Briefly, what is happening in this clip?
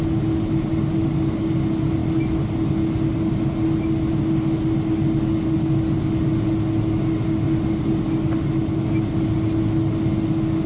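Boeing 777-200's jet engines at low taxi power, heard inside the passenger cabin: a steady hum with one constant droning tone, mixed with the rush of the cabin air system.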